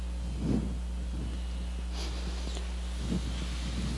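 Steady low electrical hum with a faint background hiss, and two brief soft breath-like sounds, one about a second in and one near the end.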